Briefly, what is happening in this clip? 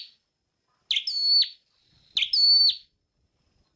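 Common tailorbird singing.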